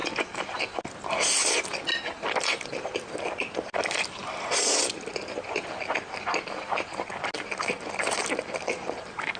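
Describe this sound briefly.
Slurping and chewing of thick noodles in soy bean paste sauce, with irregular wet mouth smacks and slurps throughout.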